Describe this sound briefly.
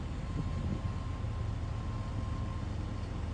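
A heavy vehicle's engine running steadily with a low rumble, with a thin steady whine over it for most of the time.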